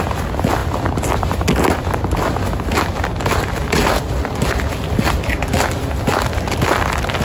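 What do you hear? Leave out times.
Footsteps crunching in snow at a quick, steady walking pace, each step a short crisp crunch.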